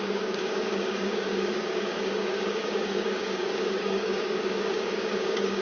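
A steady low mechanical hum with an even hiss over it, unchanging, with a couple of faint ticks.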